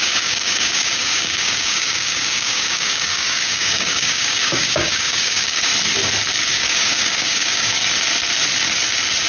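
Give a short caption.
Garlic paste with cumin and coriander sizzling hard in hot oil as a little water goes into the pan.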